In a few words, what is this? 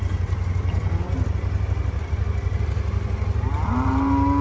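cattle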